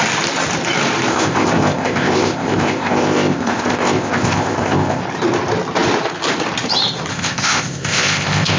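Cement powder being emptied from paper sacks onto a heap of sand, a soft rushing pour with paper rustling and a few knocks, the loudest about three and a half seconds in. A bird calls in the background.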